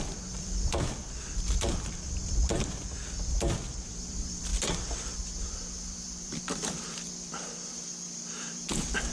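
A hand-swung brush-cutting blade chopping through bramble and vine stems. There are six sharp strokes about a second apart, then a few lighter cuts, and one more hard stroke near the end.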